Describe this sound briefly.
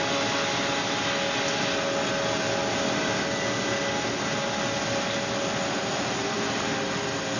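Mazak Space Gear 48 CNC laser cutter running while it cuts sheet steel: a steady, loud hiss with several steady hum tones from the machine.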